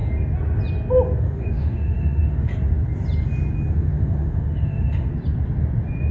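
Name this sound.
bird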